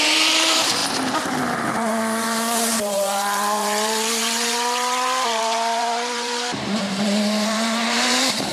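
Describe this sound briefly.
Osella PA 2000 Turbo race car's turbocharged engine at racing revs, its pitch climbing and dropping again and again through gear changes and braking for bends.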